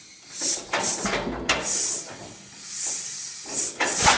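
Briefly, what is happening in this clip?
An early two-cylinder John Deere tractor on spoked steel wheels is being hand-started: scattered clicks and knocks.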